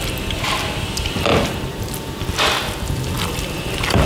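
Hands scooping wet, chili-seasoned kimchi out of a ceramic bowl and pressing it into a plastic tub: soft squelching handling, with a sharp tap about one and a half seconds in and another near the end.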